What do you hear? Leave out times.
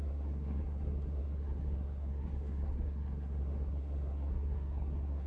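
Subaru WRX STI Type S heard from inside its cabin while cruising steadily: a constant low drone from its turbocharged flat-four engine and the road, with faint steady engine tones above it.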